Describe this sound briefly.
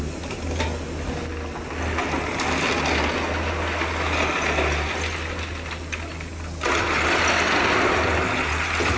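Heavy diesel engine of earthmoving machinery running steadily with a rough mechanical clatter over it.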